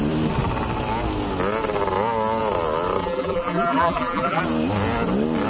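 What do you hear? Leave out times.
Off-road dirt bike engines revving up and down continuously through a tight trail.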